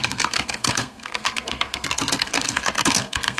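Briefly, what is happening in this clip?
Logitech G915 TKL low-profile mechanical keyboard with tactile brown switches being typed on quickly: a fast, dense run of key clacks.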